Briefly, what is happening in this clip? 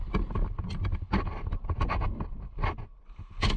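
Airsoft gas-blowback guns firing in rapid bursts.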